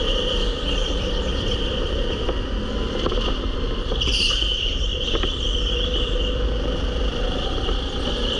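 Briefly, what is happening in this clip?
Go-kart running at speed on track, heard onboard: continuous engine noise and heavy chassis rumble, with a few brief higher flares as it corners.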